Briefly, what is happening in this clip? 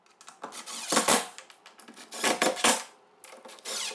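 Cordless impact driver driving a row of wood screws into a mattress panel.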